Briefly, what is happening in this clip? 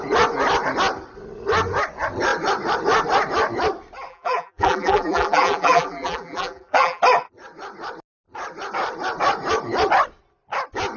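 Children's voices imitating a dog fight and a lion.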